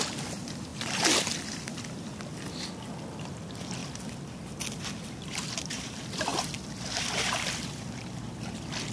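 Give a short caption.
Small waves lapping and sloshing at a gravel river shore, with a few brief splashy bursts and scattered crunches on the gravel.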